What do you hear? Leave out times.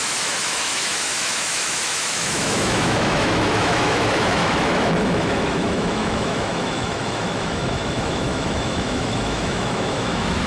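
Steady loud jet engine noise from F/A-18 jets on a carrier flight deck.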